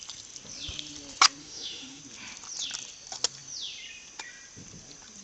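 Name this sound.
animal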